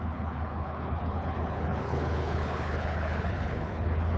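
A car driving past on the road, its tyre and engine noise swelling to a peak about three seconds in, over a steady low rumble.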